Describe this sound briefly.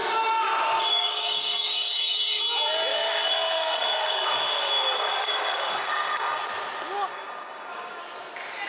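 Basketball game in a sports hall: a ball bouncing on the wooden court amid shouted calls from players and the crowd, echoing in the large hall.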